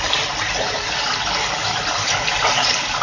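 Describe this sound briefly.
Fish curry gravy simmering in an open aluminium pot, a faint steady bubbling.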